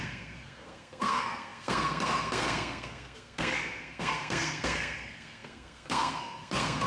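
Boxing gloves smacking against a partner's gloves in quick four-punch combinations of left jab, left hook, right cross and left hook. The combinations come three times, each a burst of four thuds, with a short pause before each new one.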